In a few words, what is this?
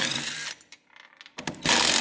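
impact wrench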